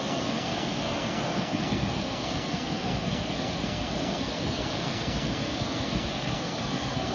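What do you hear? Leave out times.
Ocean surf breaking on a sandy beach, a steady rush of waves.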